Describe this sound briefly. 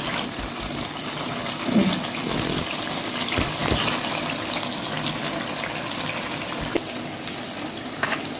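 Unniyappam frying in hot oil in an unniyappam pan: a steady sizzle, with a few sharp clicks.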